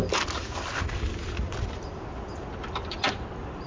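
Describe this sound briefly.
Car hood being unlatched and lifted by hand.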